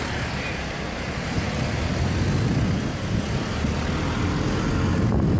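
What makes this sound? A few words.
motorcycle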